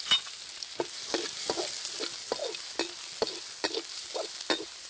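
Minced garlic sizzling in hot oil in a wok, with a metal ladle scraping and clinking against the wok about two or three times a second as it is stirred.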